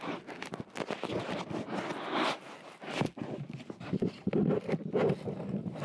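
Close handling noise: irregular rustling, scraping and quick knocks right at the microphone, as packaging and the phone are handled.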